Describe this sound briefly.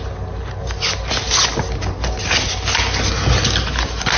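Paper banknotes and cash envelopes being handled: scattered rustles, crinkles and light taps.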